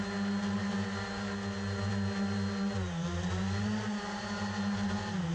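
ZLRC SG906 Pro quadcopter's brushless motors and propellers whirring steadily, heard up close from a GoPro mounted on the drone. The pitch drops briefly and comes back up twice, near the middle and just before the end.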